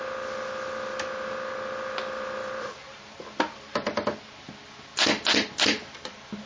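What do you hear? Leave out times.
Pneumatic nail gun firing into a wooden chair frame: sharp clacks in quick runs of a few shots.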